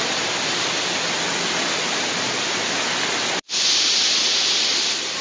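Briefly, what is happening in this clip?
Waterfall rushing steadily as water cascades over boulders into a rocky pool.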